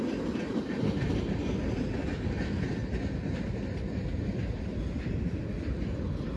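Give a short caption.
CSX M422 manifest freight train rolling past.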